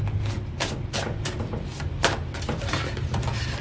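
A deck of tarot cards being shuffled by hand: irregular sharp clicks and snaps of cards slipping against each other, a couple a second, with one louder snap about two seconds in.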